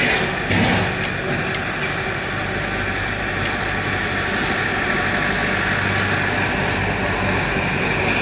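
Steady low mechanical hum, growing slightly louder, with a sharp knock about half a second in and a few light clinks.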